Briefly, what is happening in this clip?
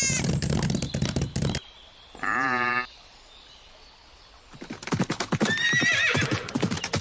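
A sequence of animal calls: a goat bleating in two wavering calls.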